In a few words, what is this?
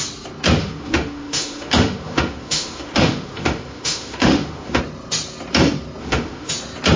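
knocks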